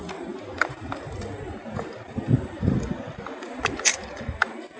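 Light clicks and taps of handling as a small fish is taken off the hook over a small plastic bucket, the sharpest pair of clicks near the end, over a faint low rumble.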